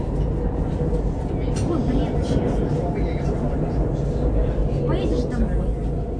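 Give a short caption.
Interior of a commuter train car in motion: a continuous rumble and running hum from the train, with passengers' voices over it in the first part.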